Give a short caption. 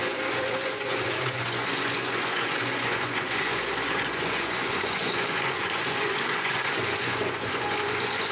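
Hand-cranked drum carder turning as its wire-toothed drums card wool, a steady whirring brush of fibre on card cloth with fine mechanical ticking from the drive.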